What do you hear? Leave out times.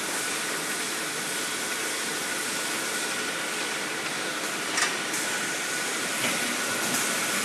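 PET water-bottle packing line running.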